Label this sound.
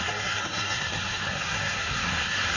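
off-road vehicle engine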